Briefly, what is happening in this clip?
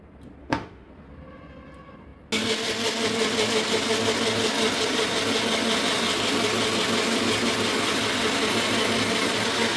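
Personal bullet-style blender blending pomegranate juice: after a couple of sharp clicks.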